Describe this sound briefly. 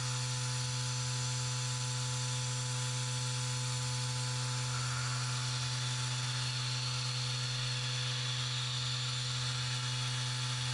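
Tongtai CT-350 five-axis machining center milling P20 mold steel with an 8 mm end mill at 7,500 rpm. It makes a steady cutting hum with a few level whining tones over a constant hiss.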